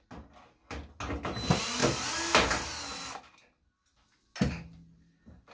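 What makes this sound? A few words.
cordless drill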